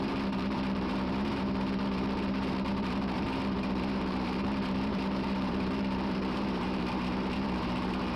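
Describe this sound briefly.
Outboard motor with its cowling off, running steadily out of the water on a garden-hose flushing attachment.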